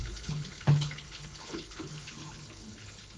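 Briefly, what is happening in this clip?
Indian halibut sizzling as it shallow-fries in hot oil in an aluminium pan, a steady hiss. A spoon basting oil over the fish clinks against the pan now and then.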